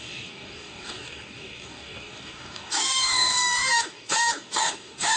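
Pneumatic strapping tool tensioning a green plastic strap around a clothes bale. Its air motor whines steadily for about a second, starting about halfway through, then runs in four short bursts, each winding up and back down.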